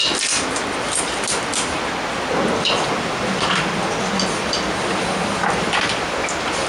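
Snow crab leg shells being cracked and picked apart by hand: faint, irregular small cracks and clicks.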